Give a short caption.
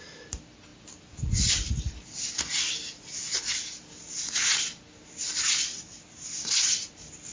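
Magic.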